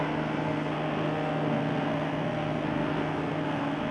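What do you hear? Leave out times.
Motorboat engine running steadily at a constant towing speed: a level, droning hum with the rush of the boat's wake and wind over it.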